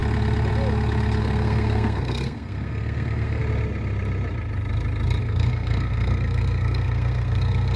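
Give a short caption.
Diesel engine of an L&T Case backhoe loader running steadily under work, its speed stepping up and down several times.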